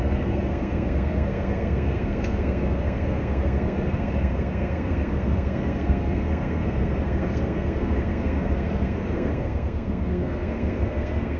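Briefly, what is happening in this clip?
Passenger train running at speed, heard from inside the carriage.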